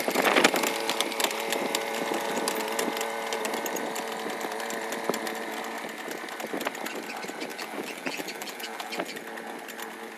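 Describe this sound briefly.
B12 mini excavator's diesel engine running steadily while it travels on its crawler tracks, with a light clanking rattle from the tracks; the sound slowly fades as the machine moves away.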